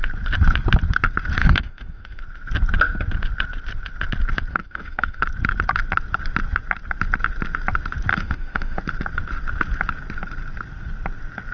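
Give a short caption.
Mountain bike ridden fast over rough dirt singletrack, picked up by a chest-mounted camera: constant irregular rattling and clattering from the bike over bumps, with a low rumble of jolts and wind on the microphone and a steady high buzz underneath.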